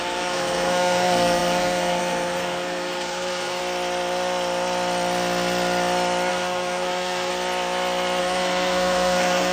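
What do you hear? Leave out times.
Gas-powered pole hedge trimmer running at a steady high speed while its blades cut through hedge tops. The pitch stays steady, and the level swells gently a few times as the cutter bar works through the foliage.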